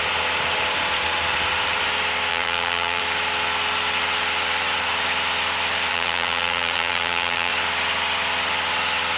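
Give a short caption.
Piston engine and propeller of a high-wing single-engine light aircraft droning steadily in flight, heard inside the cabin.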